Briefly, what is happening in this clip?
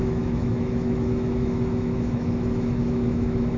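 Airliner cabin noise while the plane taxis: a steady engine hum with two constant tones over a low rumble, heard from inside the cabin.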